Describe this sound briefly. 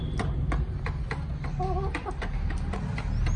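Backyard chickens pecking around a plastic waterer: many short sharp taps.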